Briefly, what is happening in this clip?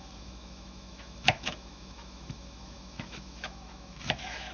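A kitchen knife cutting peeled figs on a wooden board: scattered single knocks and clicks of the blade and the fruit being handled.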